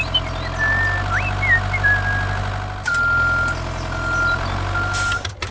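Tractor engine running steadily, with a reversing beeper sounding three times about halfway through. A few short high chirps in the first two seconds.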